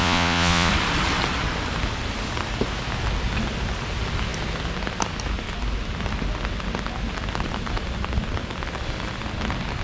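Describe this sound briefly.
Steady rain falling, an even hiss with a low rumble underneath.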